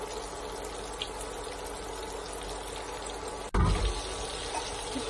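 Coated chicken pieces deep-frying in a pan of hot oil: a steady sizzle and bubbling. A sudden loud thump about three and a half seconds in, and a softer one near the end.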